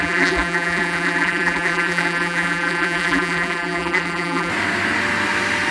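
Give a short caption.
Canister vacuum cleaner running steadily, a constant rush of air with a faint motor whine, its hose being drawn over a dog's coat.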